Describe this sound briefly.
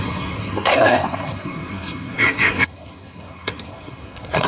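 A car tyre rolling over and crushing objects.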